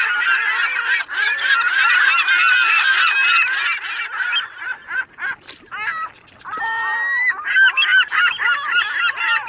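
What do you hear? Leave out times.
A flock of gulls calling, many harsh squawking calls overlapping densely.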